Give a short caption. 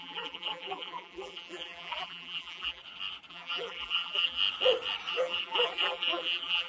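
Chorus of rice-paddy frogs calling after heavy rain: a dense high trilling that pulses rapidly.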